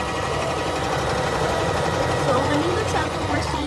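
Brother electric sewing machine running steadily, its needle stitching a zigzag stitch through denim with a fast, even clatter over the motor's hum. A voice is heard behind it in the second half.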